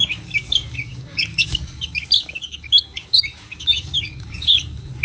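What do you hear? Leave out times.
A group of young Aseel chicks peeping: many short, high chirps, one after another.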